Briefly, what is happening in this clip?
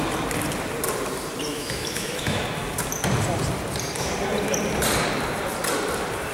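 Basketball bouncing on a sports-hall floor as players dribble and move during a game, with repeated sharp bounces among players' voices and shouts echoing in the hall.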